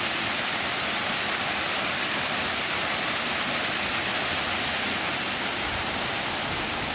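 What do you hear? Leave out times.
Small waterfall pouring down a rock face and splashing onto the stone below: a steady, even rush of falling water, heard close.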